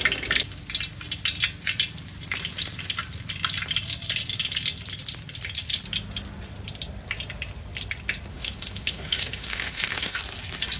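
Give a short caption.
Pork belly deep-frying in a wok of hot oil.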